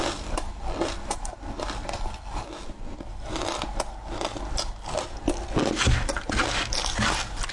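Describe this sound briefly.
Close-miked crunching and chewing of matcha-flavoured crushed ice, a dense, irregular crackle of crunches that goes on without a break.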